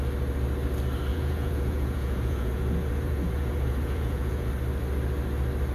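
A steady low machine hum.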